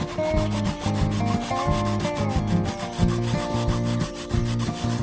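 A hand saw cutting through a PVC pipe, a rasping rub with each back-and-forth stroke at an even pace.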